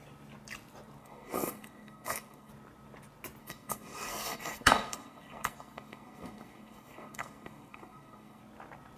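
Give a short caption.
Close-miked chewing and biting of braised pork back ribs, kimchi and rice, with short clicks of chopsticks and a wooden spoon against the pot and bowls.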